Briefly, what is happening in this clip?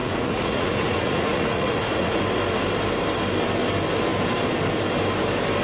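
Electric motor running steadily with a constant hum.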